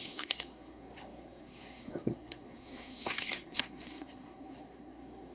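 A few faint crinkles of thin plastic as a trading card is slid into a soft plastic card sleeve, in the first half; otherwise near silence.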